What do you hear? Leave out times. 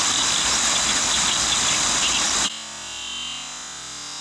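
Oriental reed warbler singing a run of short, harsh repeated notes over the steady rush of a river.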